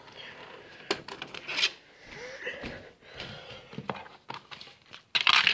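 A plastic DVD case and disc being handled on a wooden table: scattered clicks and rubbing, with a louder rustling scrape near the end.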